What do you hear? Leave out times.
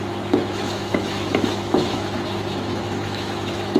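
Wooden spatula stirring and scraping thick, sizzling tomato masala in a stainless steel pot, with irregular soft knocks against the pot. A steady low hum, from the induction cooktop, runs underneath.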